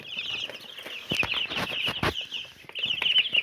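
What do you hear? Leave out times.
A brood of young quail and chicken chicks peeping continuously in high-pitched chirps.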